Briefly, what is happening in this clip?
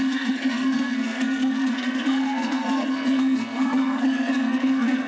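Ski-race spectators ringing many cowbells at once, a dense unbroken clanging, with a few shouts rising above it now and then.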